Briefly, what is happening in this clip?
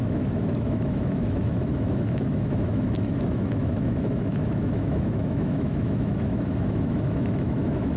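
Steady rumble of a jet airliner's engines and airframe heard from inside the cabin beside the wing as the plane moves slowly on the ground before takeoff.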